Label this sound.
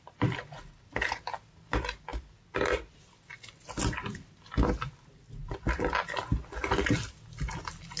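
plastic bag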